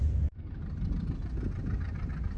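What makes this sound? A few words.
rumble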